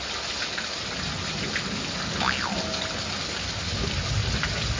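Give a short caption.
Steady rain.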